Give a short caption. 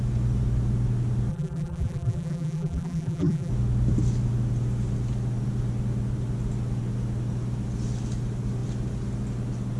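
Steady low hum of a running appliance, with faint paper rustling and soft taps on the countertop as paper pieces are pressed down onto a glued paper plate.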